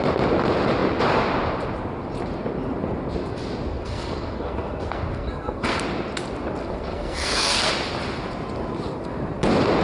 River Spree, Kreuzberg, Berlin, Germany - NYE / Sylvester Celebrations Jan 1st 2017
Tens of thousands of people on the banks of the river Spree letting off fireworks to celebrate New Years Eve / Day. VERY loud / intense - a lot of fireworks!
Binaural recording direct to a Zoom HN4.
Some level adjustment and EQ made in Logic Studio.
1 January 2017